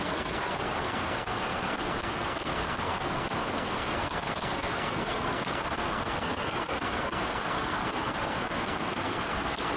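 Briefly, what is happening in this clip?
Gentle rain falling steadily, an even hiss with many small, sharp drop ticks scattered throughout.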